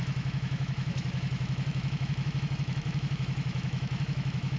Sound effects > Other mechanisms, engines, machines
puhelin clip prätkä (7)
Supersport, Motorcycle, Ducati